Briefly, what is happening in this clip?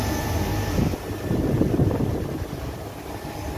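Split air-conditioner outdoor unit running steadily, its compressor and condenser fan humming while it cools, the refrigerant pipe already cold.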